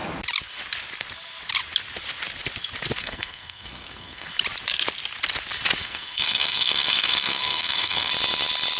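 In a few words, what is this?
welder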